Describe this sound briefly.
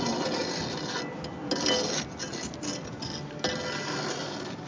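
Flat-bar steel fire hook scraping hot coals across the floor of a cob oven and raking them out into a metal bucket, in several scratchy scraping spells with a few sharp knocks.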